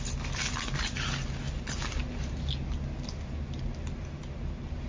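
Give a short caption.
Close-up eating sounds.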